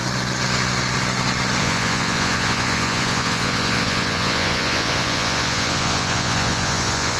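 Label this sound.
tractor engine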